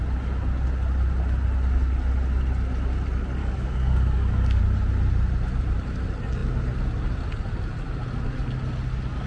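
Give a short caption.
Low, steady rumble of a motor vehicle's engine.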